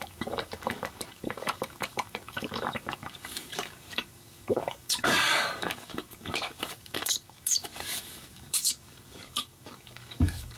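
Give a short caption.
Close-miked chewing and biting of food, a run of many quick mouth clicks.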